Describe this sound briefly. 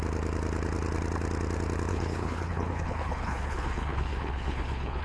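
Jaguar F-Pace SVR's 5.0-litre supercharged V8 idling, heard at its quad tailpipes.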